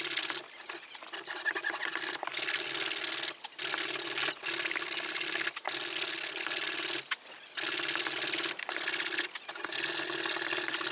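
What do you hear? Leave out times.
Pull saw cutting by hand across a laminated softwood boat frame at the chine notch.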